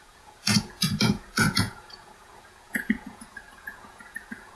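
Computer keyboard keys being typed: a quick run of about six sharp key clicks a little under a second in, then a few fainter taps from about three seconds on.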